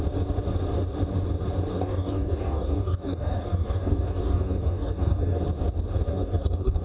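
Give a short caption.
Steady wind rush and low rumble on a racing bicycle's onboard camera microphone while riding at speed.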